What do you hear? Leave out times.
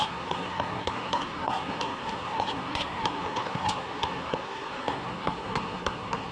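Stone pestle pounding chilies and garlic in a coconut-shell bowl.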